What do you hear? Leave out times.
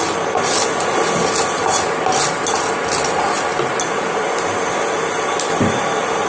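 Wooden spatula stirring nigella seeds in oil in a nonstick wok, giving irregular light knocks and scrapes against the pan.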